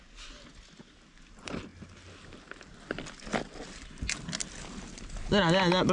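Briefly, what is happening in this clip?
Dry twigs and leaves give scattered small crunches and snaps as they are handled and laid in a pile.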